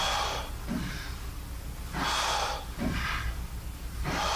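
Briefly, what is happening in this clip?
A man breathing hard during a set of leg extensions.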